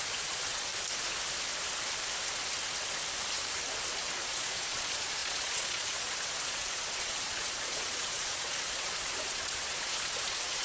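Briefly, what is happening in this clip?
Steady rain: a dense, even hiss of many drops, with a few single louder drop ticks standing out.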